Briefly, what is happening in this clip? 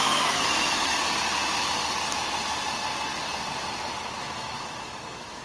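New Flyer D40LFR diesel transit bus pulling away and passing close, its engine running with a whine that glides in pitch as it accelerates.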